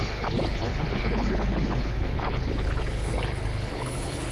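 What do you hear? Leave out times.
Road traffic on a multi-lane road passing close by, a steady low rumble with wind on the microphone.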